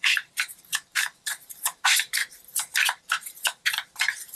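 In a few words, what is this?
playing cards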